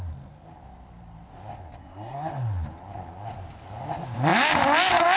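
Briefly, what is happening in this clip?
Supercar engines revved in place, one after another. First a Hennessey Chevrolet Camaro SS V8 is blipped repeatedly, each rev rising and falling quickly.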